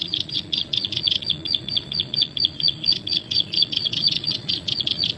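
Recorded prinia (prenjak/ciblek) call played as a bird lure through an old Nexian mobile phone's speaker: a steady, rapid string of high chirping notes, about eight a second.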